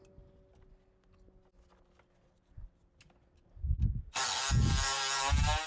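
Cordless power ratchet with a long socket extension spinning a bolt loose: a loud whirring hiss that starts about four seconds in, with a few dull knocks of the tool against the fitting.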